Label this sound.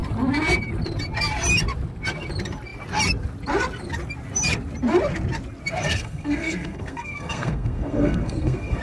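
pedal boat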